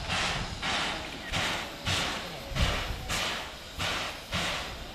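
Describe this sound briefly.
Steam locomotive made up as Thomas the Tank Engine hissing steam steadily.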